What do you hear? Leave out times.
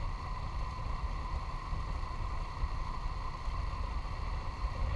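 Motorcycle engine running at a steady speed while riding, its even whine holding pitch, under a heavy rumble of wind buffeting the action-camera microphone.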